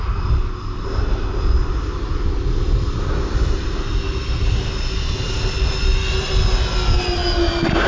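Electric motors and propellers of a four-engine RC foam B-24 Liberator model in flight: a steady whine that grows louder near the end as the plane passes closer, over a low rumble. A single short tick about 7.5 seconds in.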